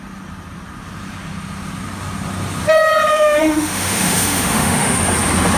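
CrossCountry Class 220 Voyager diesel multiple unit approaching and passing at speed. A short two-note horn blast, a high note then a brief lower one, sounds about two and a half seconds in. After it the engine and wheel noise swell to a loud rush with a thin high whine.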